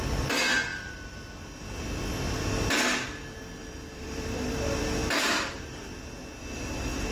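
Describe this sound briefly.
Repeated tool work on the underside of a car at the oil pan.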